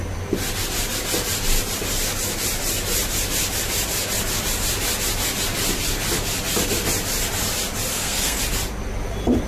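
Felt duster wiping chalk off a blackboard: a steady rubbing hiss of quick back-and-forth strokes that stops about nine seconds in, followed by a light knock.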